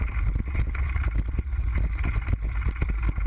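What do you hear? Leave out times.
Constant low wind rumble buffeting a bike-mounted camera's microphone on a fast mountain-bike descent, over a dense run of rattles and knocks from the bike bouncing over a rocky dirt trail.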